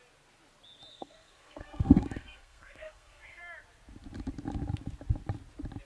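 Distant voices calling out across a football field, faint under the commentary microphone, with low rumbles on the microphone about one and a half seconds in and again through the second half.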